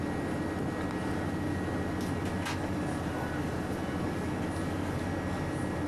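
Steady drone of a commercial kitchen's extraction hood and gas range running, with a couple of faint clicks about a half and two and a half seconds in.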